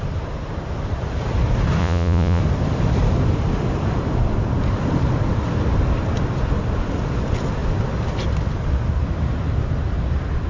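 Steady rush of surf and wind, with wind buffeting the microphone, growing louder about one and a half seconds in.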